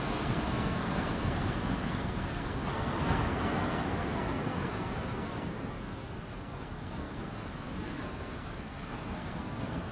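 Surf washing onto a sandy beach, with wind on the microphone; a wave swells louder about two and a half to three and a half seconds in.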